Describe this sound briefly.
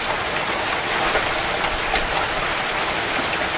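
Steady rain falling.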